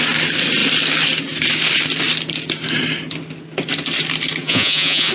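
White tissue paper rustling and crinkling as hands pull it aside in a shipping box. There are two spells of rustling: one at the start and another about four seconds in.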